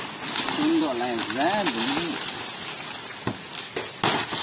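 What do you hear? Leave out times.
Machete chopping at the stalks of toko fan-palm leaves.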